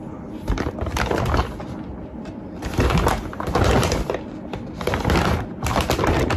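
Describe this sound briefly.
Clear plastic vacuum storage bags crinkling as they are handled and laid out flat. The crinkling comes on and off.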